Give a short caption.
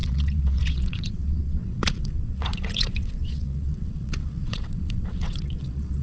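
Wild mushrooms being washed by hand in water: irregular wet squishes and small splashes as they are rubbed and squeezed.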